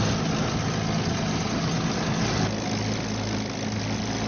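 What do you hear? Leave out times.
De Havilland Mosquito's twin Rolls-Royce Merlin V12 engines running at low taxiing power, heard from inside the cockpit as a steady drone. The tone changes abruptly several times.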